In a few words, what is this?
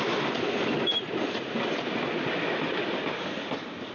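steam locomotive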